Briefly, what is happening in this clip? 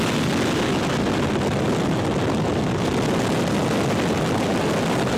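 Freefall wind blasting over the camera microphone during a tandem skydive: a loud, steady rush of noise.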